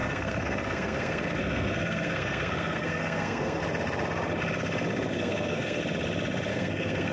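A small boat's motor running steadily as the boat moves across open water, an even drone with no change in pitch.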